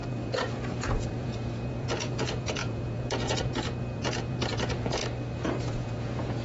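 Buttons on a corded office desk phone's keypad pressed one after another: a series of short, irregular clicks, about a dozen in all, over a low steady hum.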